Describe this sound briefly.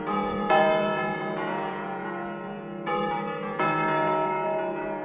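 A five-bell church peal tuned in E-flat (E♭, F, G, A♭, B♭), bronze bells cast by Giorgio Pruneri of Grosio and by Luigi and Giorgio Ottolina, swinging and ringing.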